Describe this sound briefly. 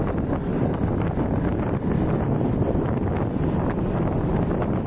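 Yamaha motor scooter cruising at around 40–50 km/h: steady engine and road noise under wind rushing over the microphone, with no pauses.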